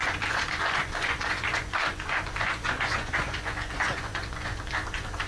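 Audience applauding, with individual hand claps that can be picked out in a steady run.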